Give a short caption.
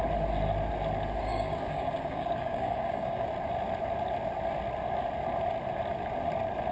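Steady rumble of city traffic and riding noise picked up by a bicycle-mounted GoPro Hero 2 while riding, with a low engine drone from vehicles nearby.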